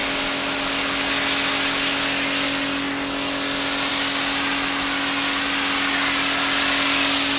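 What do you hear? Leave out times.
Kärcher pressure washer running steadily, its motor and pump humming under a loud hiss of spray from a snow foam lance.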